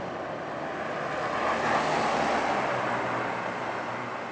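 Ferrari California's V8 engine running at a steady, moderate note as the car drives past, with tyre and road noise; the sound swells to a peak about two seconds in and fades as the car pulls away.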